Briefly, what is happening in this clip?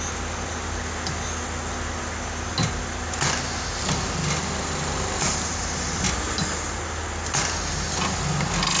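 Hammer-type riveting machine setting rivets in metal louver blade strips.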